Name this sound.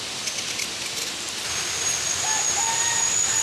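bird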